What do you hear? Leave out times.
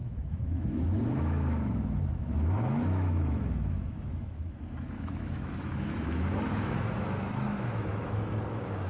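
Range Rover 4.4 V8 diesel revved through a tuned exhaust with its vacuum exhaust valves open.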